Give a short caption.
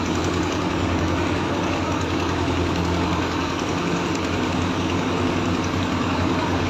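Diesel engine of a Caterpillar hydraulic excavator running steadily while its arm digs wet earth out of a drainage channel.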